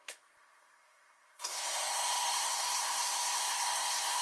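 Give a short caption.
Cheap cordless drill driving a lathe cross-slide screw through a slip-on coupling as a power feed.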